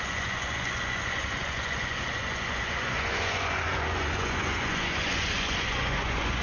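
Road traffic: a motor vehicle passes close by, its low engine rumble swelling about halfway through and easing off near the end, over a steady background hiss.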